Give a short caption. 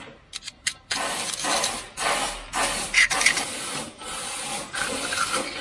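A hand tool scraping and scrubbing a small metal brake part clean.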